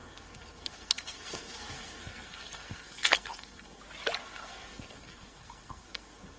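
Hooked asp splashing at the water's surface among lily pads: a few short splashes, the sharpest about two and a half seconds in.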